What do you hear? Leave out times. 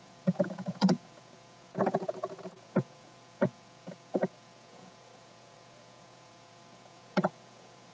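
Computer keyboard typing.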